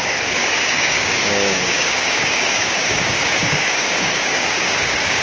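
Heavy rain falling steadily onto the water of open concrete fish ponds and onto wet paving: a dense, even hiss.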